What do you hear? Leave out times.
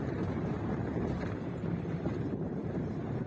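Moving bus riding over the road, a steady mix of engine, tyre and wind noise.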